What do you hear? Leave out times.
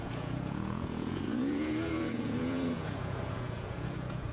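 Enduro motorcycle engine revving in repeated surges.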